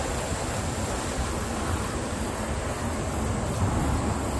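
Crickets and other insects chirring steadily, over a low steady rumble.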